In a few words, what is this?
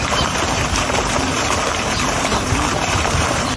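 running water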